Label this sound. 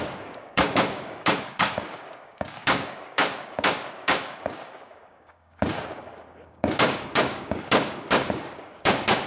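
rifle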